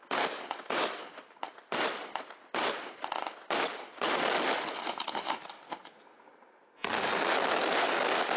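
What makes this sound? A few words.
fireworks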